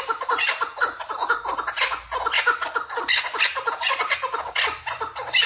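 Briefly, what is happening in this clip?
Chukar partridge calling without a break: rapid runs of short, sharp chuk notes repeated over and over.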